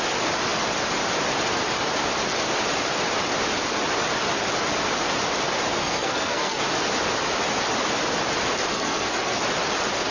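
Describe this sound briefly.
Steady rain: an even, unbroken hiss of falling rain with a few faint drop ticks.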